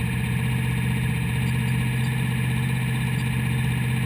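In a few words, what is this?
truck engine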